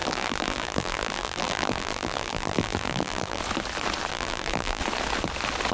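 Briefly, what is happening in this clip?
Steady rain falling on an umbrella overhead, an even hiss with many sharp, irregular drop strikes on the canopy.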